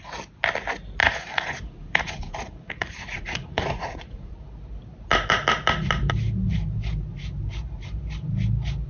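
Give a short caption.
Plastic tool scraping and crushing pressed eyeshadow in the wells of a plastic palette: many short, dry scrapes.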